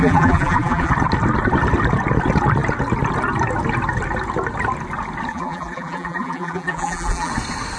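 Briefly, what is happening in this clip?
Scuba diver breathing through a regulator, heard from inside the camera's underwater housing: long bursts of exhaled bubbles gurgling and rumbling past.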